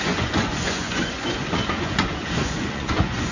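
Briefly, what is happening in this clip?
LB&SCR Terrier 0-6-0 tank engine No. 2678 pulling away, its cylinder drain cocks hissing steam loudly.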